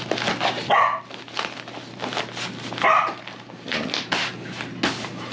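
A small dog barks twice, once about a second in and again about three seconds in, over the rustling of a nylon insulated cooler bag being handled.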